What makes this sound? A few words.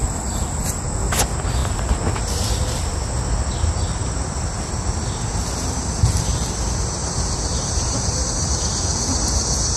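insects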